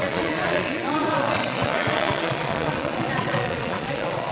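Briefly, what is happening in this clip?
Indistinct voices of several people echoing in a large sports hall.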